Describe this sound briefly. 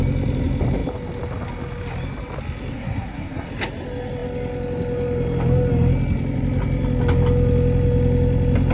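JCB backhoe loader's diesel engine running under load as the backhoe arm digs, with a steady hydraulic whine.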